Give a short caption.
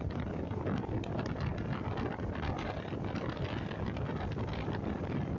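DEMU passenger train running at speed, heard from inside the coach by an open window: a steady rumble and rattle of wheels on the rails.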